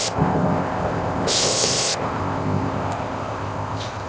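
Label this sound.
spray can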